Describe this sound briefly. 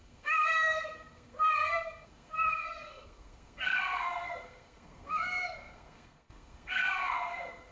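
Male cat's mating call.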